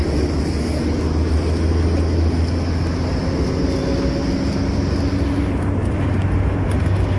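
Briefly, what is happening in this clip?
Engine and road noise of a moving vehicle heard from on board.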